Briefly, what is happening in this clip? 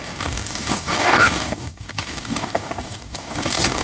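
Dry banana leaves and stalks crackling and tearing as they are pulled by hand.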